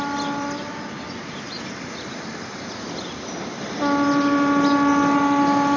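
A train horn sounding two long, steady single-pitch blasts: one trailing off about half a second in, and a louder one starting about three and a half seconds in.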